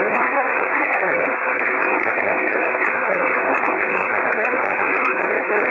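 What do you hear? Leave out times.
Shortwave receiver static: a steady hiss of band noise heard through a sideband filter, with faint crackle.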